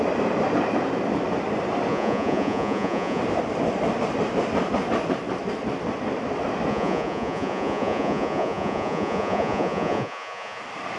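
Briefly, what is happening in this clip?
An Indian Railways express train passes through the station at speed, hauled by an electric locomotive: a loud, dense rumble with wheel clatter from the coaches.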